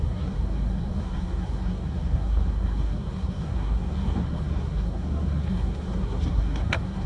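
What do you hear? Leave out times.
Small fishing boat's engine running steadily at slow trolling speed, a low, even drone under a wash of water and wind noise.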